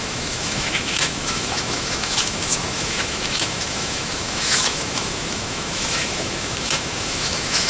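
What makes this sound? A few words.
playing cards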